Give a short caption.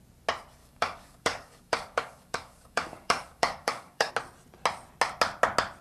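Chalk writing on a blackboard.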